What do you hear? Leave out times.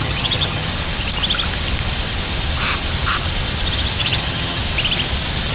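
Muscovy ducklings peeping here and there while they paddle and dabble beside their mother on the water, with a few small clicks and splashes from bills at the surface. A steady low rumble runs underneath.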